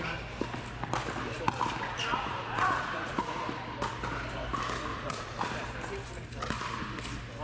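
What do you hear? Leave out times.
Pickleball paddles striking a hard plastic ball.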